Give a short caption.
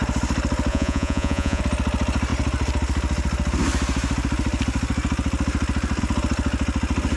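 Dirt bike engine running steadily as the bike is ridden along a trail, heard from on board.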